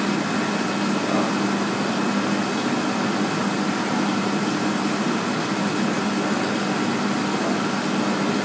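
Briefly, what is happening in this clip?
Steady hum of running aquarium equipment, such as pumps and filtration, with a few constant tones over an even hiss.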